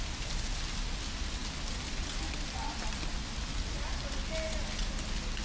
Piramida, Maribor, Slovenia - flying leaves
dry leaves flying and slowly descending on soft autumn carpet, wind, passers-by walking above